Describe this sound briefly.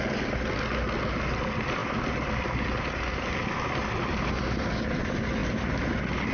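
Handheld garment steamer running: a steady hiss with a low hum underneath, unbroken while it is worked over a shirt.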